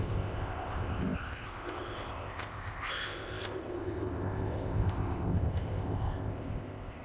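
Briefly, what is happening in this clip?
Metal climbing hardware clinking and jingling, and gear scraping and rustling against a date palm's rough trunk and dry frond bases, as a climber works his way down on a flipline. Under it runs a steady low rumble.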